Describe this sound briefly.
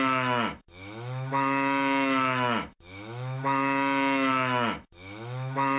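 Domestic cow mooing.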